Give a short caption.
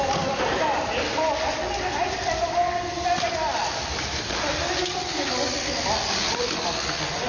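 Indistinct overlapping voices of people in a large indoor hall, with a steady hiss of background noise.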